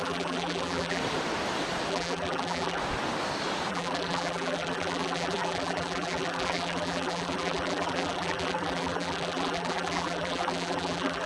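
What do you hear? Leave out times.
Steady rush of flowing stream water.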